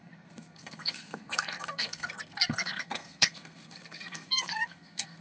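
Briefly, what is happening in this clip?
Paper and a card file folder being handled on a tabletop: rustling and sliding sheets with light knocks and a few squeaks.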